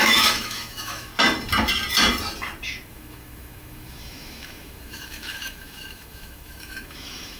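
A metal spatula scraping and clinking against a ceramic plate, in a few short bursts with a sharp knock at the start.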